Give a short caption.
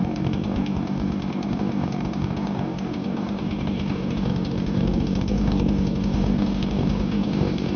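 ICS 633GC gas concrete chainsaw's two-stroke engine running without cutting.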